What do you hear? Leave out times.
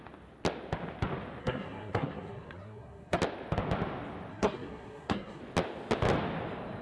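Aerial fireworks bursting.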